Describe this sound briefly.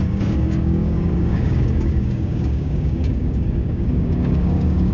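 Rally car engine heard from inside the cabin, revving up and falling back again and again as it is driven hard along an icy gravel stage, with a steady rush of tyre and road noise and scattered clicks of stones and ice on the car.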